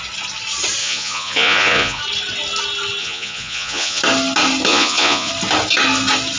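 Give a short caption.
A metal spoon stirs liquid in a large metal pot.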